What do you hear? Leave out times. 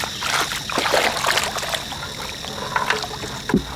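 Water being bailed with a plastic bucket in a flooded rice paddy.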